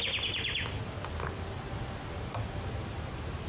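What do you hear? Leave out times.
Steady chorus of insects droning at two high pitches.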